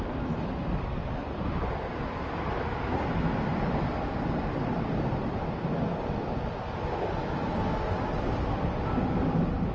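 Wind buffeting the microphone: a steady, rumbling rush with no distinct events.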